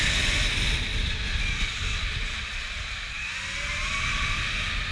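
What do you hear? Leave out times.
Electric motor of a KTM Freeride E supermoto whining under acceleration. The pitch rises again and again as the throttle opens out of corners, over a heavy low rumble.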